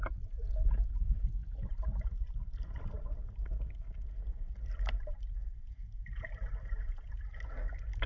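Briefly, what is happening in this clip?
Camera handling.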